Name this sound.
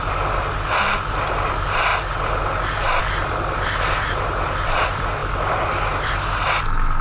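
airbrush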